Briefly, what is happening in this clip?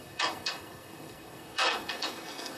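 Sharp clicks and taps on a wire birdcage.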